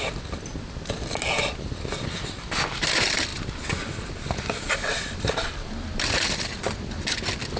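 Folding knife slicing through a sausage onto a wooden cutting board, with light knocks of the blade on the wood. Louder rustling scrapes about two and a half and six seconds in come from the pieces being handled and cleared off the board.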